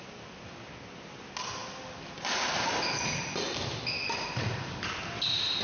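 Sports shoes squeaking on an indoor court floor during a badminton doubles rally: short, high-pitched squeaks from about one and a half seconds in, with several thuds from rackets and footwork.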